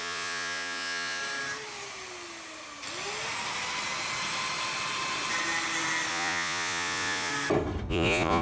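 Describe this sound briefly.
Angle grinder cutting into a steel exhaust muffler casing.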